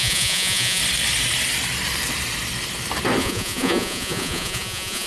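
Steak pieces and sliced onions sizzling on a hot griddle as oil is sprayed onto it, a steady hiss. Two short louder sounds come about three and four seconds in.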